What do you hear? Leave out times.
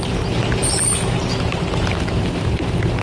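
Light rain pattering with scattered sharp ticks.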